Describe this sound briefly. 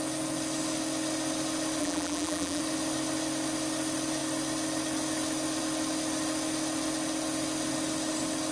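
Chinese mini lathe running steadily under cut as a solid carbide boring bar bores 316 stainless steel: a constant machine hum with a high whine over it.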